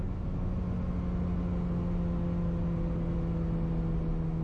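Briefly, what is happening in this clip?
Honda Civic's B18C 1.8-litre DOHC VTEC four-cylinder heard from inside the cabin under acceleration.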